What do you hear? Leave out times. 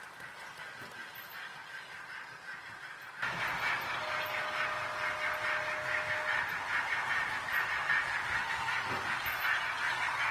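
OO gauge model trains running on the layout's track: a steady whir of motors and wheels on rail.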